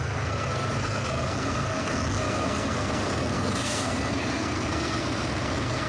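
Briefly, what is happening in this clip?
BNSF freight train at speed.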